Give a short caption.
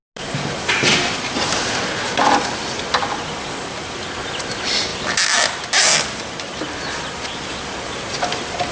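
Hands working a wiring harness and zip ties.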